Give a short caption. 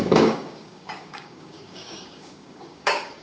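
Stainless steel kitchen vessels clanking and scraping as powder is scooped with a steel tumbler and tipped into a steel basin.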